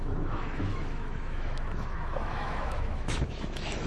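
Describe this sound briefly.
A car's engine running with a steady low rumble, under loud rustling and rubbing from a phone being handled against clothing.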